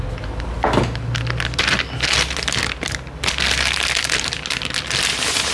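Clear plastic bag crinkling as a portable speaker is pulled out of it and unwrapped, with a sharp knock about half a second in and many small crackles and clicks.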